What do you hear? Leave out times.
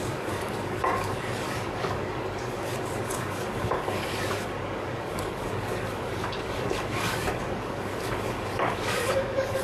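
Kitchen knife slicing through roast beef on a wooden cutting board: rubbing, sawing strokes through the meat, with about half a dozen sharp knocks as the blade hits the board, over a steady low hum.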